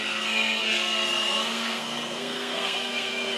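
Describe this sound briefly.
Hilti Nuron 7 1/4-inch cordless circular saw cutting through a walnut board, its motor pitch wavering as the load on the blade changes.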